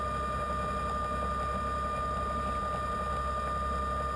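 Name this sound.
underwater scooter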